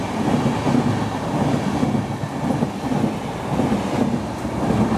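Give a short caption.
Rajdhani Express passenger coaches speeding past close by: a loud rush of wheels on rail with clattering over the joints.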